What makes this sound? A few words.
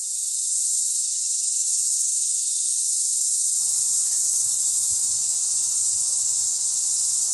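insects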